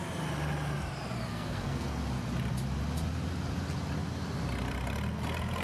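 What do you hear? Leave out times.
Six-cylinder diesel engine of an International Harvester 1046 tractor running under way, its pitch rising and falling again and again as the revs change.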